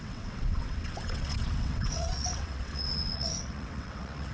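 Wind rumbling on the microphone, with a few brief, faint, high-pitched chirps about two and three seconds in.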